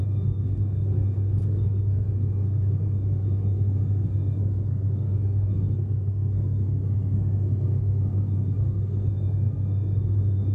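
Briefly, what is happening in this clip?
Steady low drone of an aircraft in flight heard from inside the cabin: engine and airflow noise, unchanging throughout.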